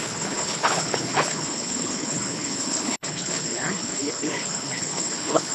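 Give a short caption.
Steady, high-pitched drone of insects in the forest.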